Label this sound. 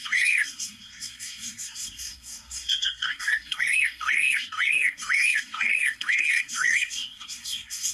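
cockatiel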